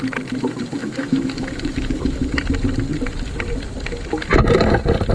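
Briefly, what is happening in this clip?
Underwater sound picked up through a camera's waterproof housing.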